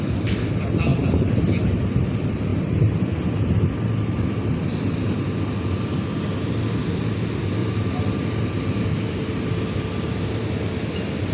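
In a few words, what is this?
background noise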